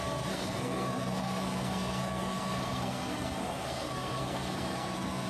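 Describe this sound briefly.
Autonomous floor-scrubbing robot running as it drives across a tiled floor, a steady low motor hum with a faint high whine over the noise of its scrubbing.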